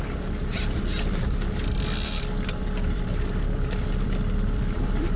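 Small outboard kicker motor running steadily at low speed, with a brief rush of hiss about one and a half seconds in.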